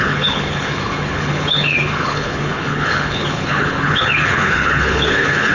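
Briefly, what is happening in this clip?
Bulbul calling.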